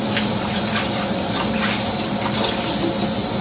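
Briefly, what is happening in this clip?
Kitchen tap water running into a sink as watercress is rinsed in a plastic colander, with splashing and a few light knocks, over a steady hum.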